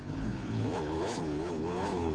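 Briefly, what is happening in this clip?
Dirt bike engine being ridden hard off-road.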